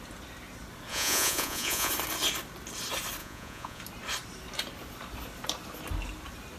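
Noodles of Korean ramen slurped from a bowl, a hissing slurp lasting about two seconds, then a few faint clicks.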